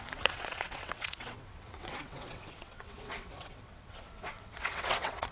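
Fresh leaves rustling and tearing as they are picked by hand, a run of irregular crinkly rustles and small snaps, with a louder burst about four and a half seconds in.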